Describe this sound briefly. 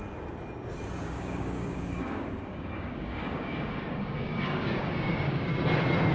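Airport field recording of an aircraft's engines running.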